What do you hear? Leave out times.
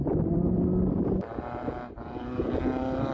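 Rally car engine revving hard as the car passes at speed on a dirt stage.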